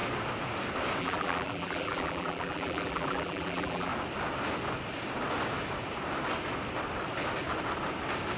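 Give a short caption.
Indian Railways passenger train running across a steel truss bridge, heard close up from the coach: a loud, steady running noise of the wheels on the rails.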